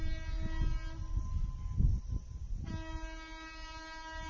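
Train horn sounding a long steady blast, breaking off about one and a half seconds in, then sounding again near the end, over a low rumble.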